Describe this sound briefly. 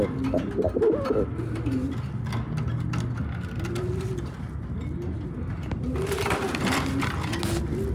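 Donek pigeons cooing.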